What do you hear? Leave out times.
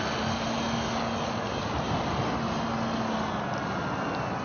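Radio-controlled model airplane's motor passing overhead.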